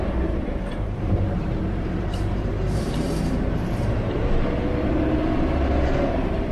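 Yangtze River Jingcheng front-engined city bus under way, its engine running with the pitch rising and falling as it changes speed. A brief hiss comes about two and a half seconds in and a short knock a little later.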